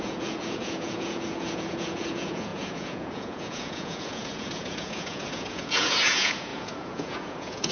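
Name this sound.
sander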